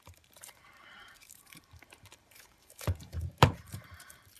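Two shrink-wrapped plastic Blu-ray cases sliding out of a cardboard slipcover, with faint rustling of cardboard and plastic wrap. Two sharp knocks come near the end, the second one loud, as the cases are handled.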